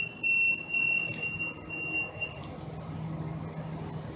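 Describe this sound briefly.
Door-closing warning beeps on a Siemens S200 LRV4 light rail car, rapid and high-pitched.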